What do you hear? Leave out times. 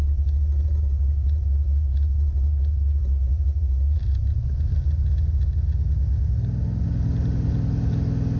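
1970 Plymouth Duster's 440 big-block V8, heard from inside the cabin, running with a steady deep rumble while the car is driven.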